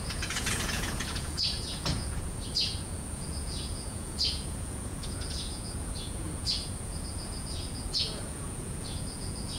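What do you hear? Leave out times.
Eurasian tree sparrows chirping faintly.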